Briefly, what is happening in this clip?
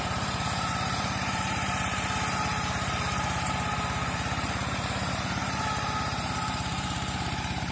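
Engine of a two-wheel hand tractor converted into a land-clearing brush mower, running steadily as it is driven through undergrowth.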